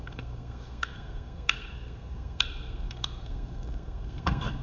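A handful of light, sharp clicks and taps, spaced irregularly about a second apart, as a motorcycle front brake caliper and its small metal parts are handled by hand.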